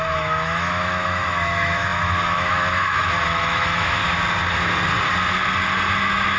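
2002 Arctic Cat ZR 800 snowmobile's two-stroke twin engine running at a steady cruise, its pitch wavering a little for the first three seconds and then holding, with heavy wind rush on the helmet microphone.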